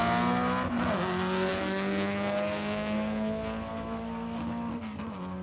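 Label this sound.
race car engine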